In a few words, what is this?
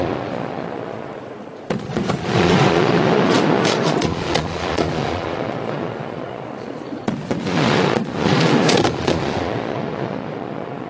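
fireworks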